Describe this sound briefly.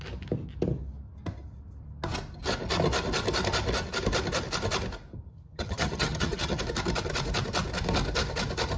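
A peeled carrot grated on a flat stainless-steel hand grater: a long run of fast, even rasping strokes, broken by two short pauses. Before the grating starts, a few knocks and clicks as a bowl and the grater are handled.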